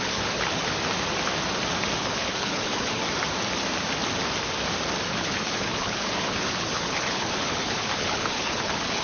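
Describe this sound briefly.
Steady rain: an even hiss with scattered faint drop ticks.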